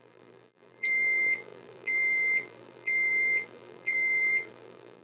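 Microwave oven's end-of-cycle beeper: four even, high beeps about a second apart, each about half a second long, signalling that cooking is done.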